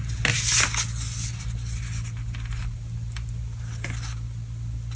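Paper stickers being peeled from their sheet and pressed onto a planner page: a few short, soft scraping and rustling strokes, the clearest about half a second in and another near four seconds, over a steady low hum.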